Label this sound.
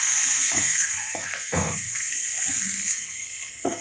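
pressure cooker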